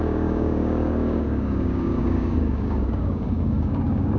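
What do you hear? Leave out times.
ATV engine running continuously under way, its pitch rising and falling with the throttle, with a few deeper dips as it eases off and pulls again.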